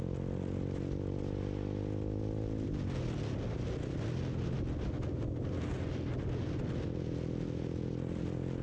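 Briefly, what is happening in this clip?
Honda CBR150R single-cylinder engine under way, heard from the rider's seat over wind rush. The revs hold steady.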